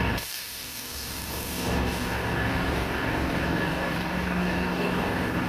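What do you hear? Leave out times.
Heavy-haul truck's diesel engine running steadily at crawling speed.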